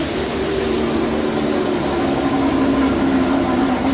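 Racing motorcycle engine running as a bike moves past close by, its pitch falling slowly.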